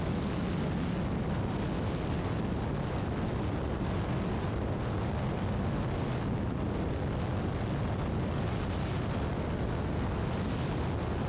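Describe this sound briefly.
Motorcycle on the move: wind buffeting the microphone over the engine, a steady, loud, unbroken noise.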